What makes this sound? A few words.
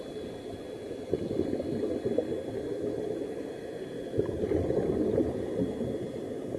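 underwater bubbles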